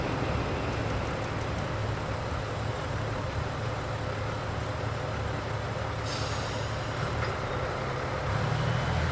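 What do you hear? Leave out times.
JR Central KiHa 85 series diesel railcars idling at a standstill, with a steady low drone from their Cummins diesel engines.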